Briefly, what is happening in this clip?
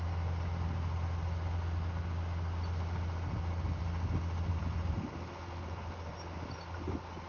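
Komatsu D53P crawler bulldozer's diesel engine working under load as the blade pushes soil, a steady low drone.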